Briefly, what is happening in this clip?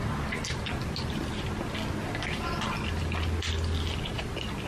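A person biting into and chewing fried chicken, close up.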